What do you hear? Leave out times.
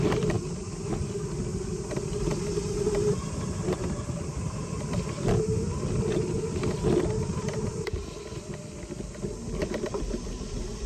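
Electric motorbike, a UBCO 2X2, ridden over a rough bush track: a steady motor whine over rumble, with irregular knocks and rattles.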